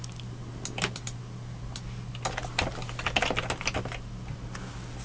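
Typing on a computer keyboard: a couple of keystrokes about a second in, then a quick run of them midway, over a faint steady low hum.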